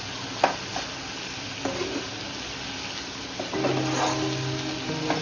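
A metal spatula stirs and scrapes bitter gourd sabzi around a kadhai, knocking against the pan a few times, over a soft sizzle of the cooking vegetables.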